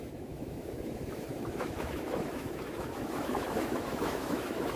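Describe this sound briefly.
Shallow surf washing and fizzing around a wading angler, with wind rumbling on the microphone.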